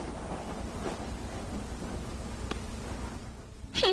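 A steady rushing noise from the film's soundtrack, with a few faint clicks, easing off shortly before the end and cut off by a short sharp sound at the very end.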